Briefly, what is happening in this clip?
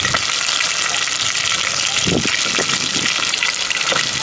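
Mackerel pieces deep-frying in hot groundnut oil in a clay pot: a steady sizzle.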